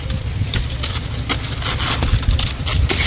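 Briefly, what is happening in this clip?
A small engine running steadily with a low, rapid pulsing.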